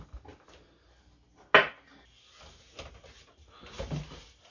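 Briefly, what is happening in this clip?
Scattered light knocks and clicks of flat-pack furniture being put together: a solid wood top shifted on its white frame and a hand screwdriver driving screws up into the top from below.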